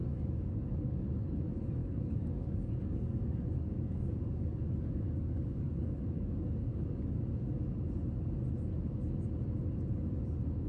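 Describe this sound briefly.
Steady cabin roar of an Airbus A321-231 climbing after takeoff: its IAE V2500 turbofan engines and the rushing airflow, heard from a seat over the wing. The roar is mostly a deep rumble, with a faint steady hum above it.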